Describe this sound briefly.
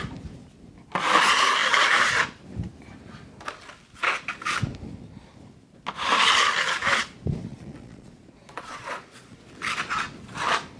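Wide steel drywall knife scraping setting-type joint compound (hot mud) across a ceiling seam, spreading and flattening the final skim coat. It comes as a series of scraping strokes.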